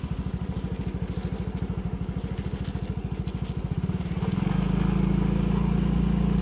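Small motorcycle engine running with an even pulsing exhaust beat, then revving up about four seconds in, louder and steadier.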